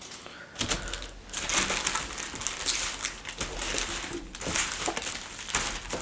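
Rapid clicking and crackling of plastic ink bottles and printer parts being handled while the ink tanks are filled, starting about half a second in.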